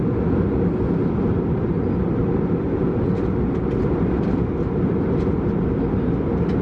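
Steady low cabin noise of an Airbus A319 airliner in flight, an even rush with no change in level.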